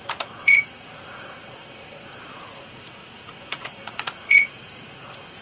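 Keyboard keys clicking in two quick groups of a few presses, each group followed by a short high beep from the IBM PS/2 Model 30's speaker: answers being keyed in to the diagnostic's 'Is the screen correct?' prompts.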